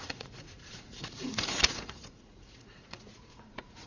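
Paper rustling near the microphones, with a louder rustle about one and a half seconds in and scattered small clicks and knocks around it.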